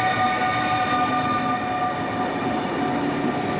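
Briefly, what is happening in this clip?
PKP Intercity EU160 Griffin electric locomotive and its passenger coaches passing through a station.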